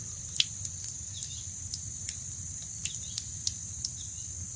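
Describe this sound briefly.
Water draining from a boat hull's open transom drain hole, splashing and dripping onto the pavement below.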